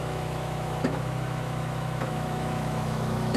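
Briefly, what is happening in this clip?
An engine running steadily, its note shifting now and then as the load changes, with a few sharp knocks.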